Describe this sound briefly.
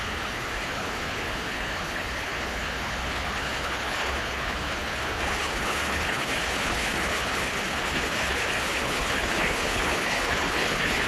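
Small waves washing onto a sandy beach.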